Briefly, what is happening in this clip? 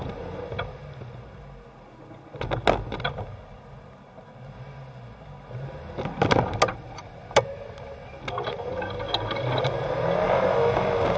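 Off-road 4x4's engine running and revving as it drives along a snowy, rutted track.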